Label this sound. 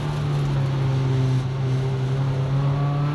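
car engine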